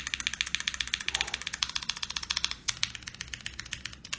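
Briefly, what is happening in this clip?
Typing on a Cat:( custom mechanical keyboard with H1 linear switches in an O-ring-mounted aluminium plate and GMK keycaps.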